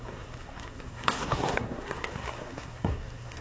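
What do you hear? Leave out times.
Hands scooping, squeezing and crumbling dry blue powder with small lumps: irregular soft crunches and powdery rustles.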